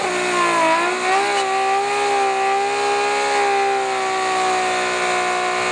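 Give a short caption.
Toyota Supra drag car doing a burnout.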